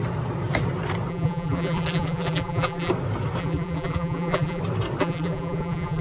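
Light rustling and scattered small clicks of objects being handled, over a steady low hum.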